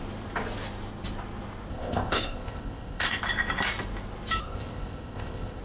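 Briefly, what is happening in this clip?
Kitchenware being handled: scattered knocks and clinks of bowls and dishes as cooked chicken pieces are taken from a bowl and put into a ceramic serving dish, some clinks ringing briefly.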